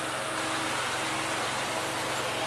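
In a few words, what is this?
car engine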